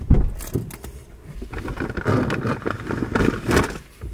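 A knock about a third of a second in, then scattered clicks and rustling as things are moved about inside a parked car.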